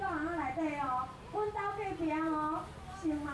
Recreation party, Moderator was speaking erotic words, Zoom H4n